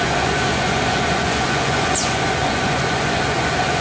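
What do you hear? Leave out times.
Steady running noise of a full-auto vacuum forming machine and the factory machinery around it, with a constant low hum and a few faint steady tones. A couple of sharp clicks come in the latter part.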